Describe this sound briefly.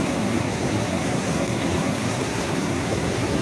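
Steady rushing of a fast mountain river's white water tumbling over rocks.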